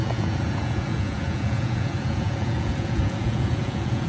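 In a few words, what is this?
rumble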